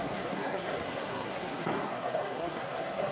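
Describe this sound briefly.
Steady machinery noise of a robotic board-feeding cell and edge banding machine running, with a faint steady high whine.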